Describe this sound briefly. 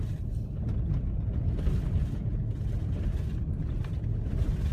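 Steady low rumble of a car driving on a gravel road, heard from inside the cabin: tyres on gravel and engine running at a constant low speed.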